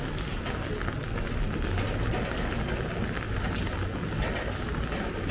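Steady rain falling, with many small drops pattering on hard surfaces, over a low steady rumble.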